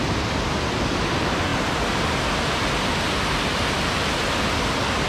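Waterfall and rocky stream rushing: a loud, steady wash of white water. The stream is swollen and muddy after heavy rain.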